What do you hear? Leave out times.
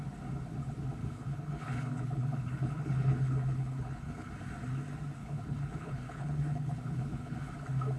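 Water rushing and splashing along the hull of a sailboat under sail, over a steady low hum that swells and fades.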